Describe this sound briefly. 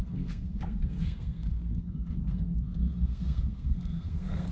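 Footsteps knocking on a hard floor over a steady low rumble.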